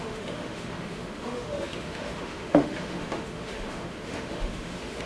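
Pasta being tossed with pesto in a ceramic bowl: soft wet stirring with scattered clicks of utensils against the bowl, and one sharper clink about two and a half seconds in.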